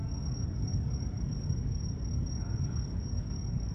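An insect, such as a cricket, trilling steadily at one high pitch, over a constant low rumble of background noise.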